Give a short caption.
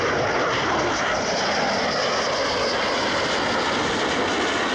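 Dassault Rafale M's twin Snecma M88 turbofans, loud as the jet passes low on final approach.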